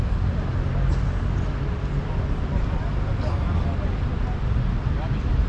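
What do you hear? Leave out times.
Outdoor street ambience.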